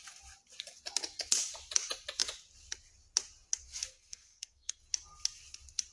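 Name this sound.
monkey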